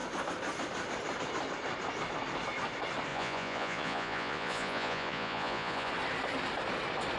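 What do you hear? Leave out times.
Oil-burning Victorian Railways J class 2-8-0 steam locomotive working hard, its rapid exhaust beats growing louder as it approaches.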